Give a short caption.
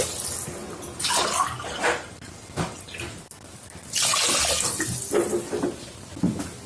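Water poured from a tumbler into chicken gravy in an aluminium pressure cooker, splashing in several separate pours.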